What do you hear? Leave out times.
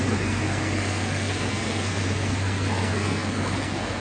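Boat engine running with a steady low hum under a wash of noise, starting suddenly and holding level throughout.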